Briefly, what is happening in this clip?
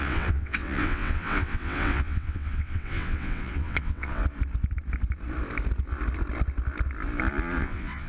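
Motocross bike engine on the camera rider's own bike, revs rising and falling through the race, heard through an onboard camera's microphone with heavy wind buffeting and knocks from the rough dirt track.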